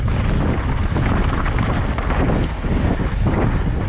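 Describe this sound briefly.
Wind buffeting the microphone of a camera riding on a mountain bike at speed down a rocky dirt trail, mixed with the rumble of the tyres and frequent knocks and rattles of the bike over rough ground.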